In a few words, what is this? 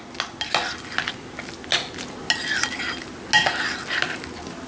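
spoon stirring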